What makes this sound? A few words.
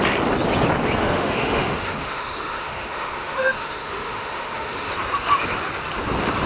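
wind noise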